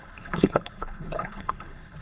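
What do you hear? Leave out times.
Sea kayak being paddled on choppy water: paddle blades dipping and splashing, and water slapping against the hull with low thuds.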